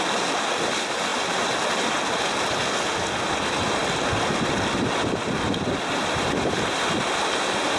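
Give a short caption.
Whitewater rushing and splashing around a kayak running river rapids, with paddle strokes in the water and wind buffeting the microphone.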